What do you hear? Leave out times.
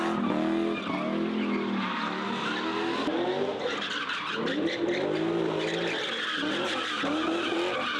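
Car engine revving hard in repeated rises and falls while the tires squeal and skid through donuts and burnouts.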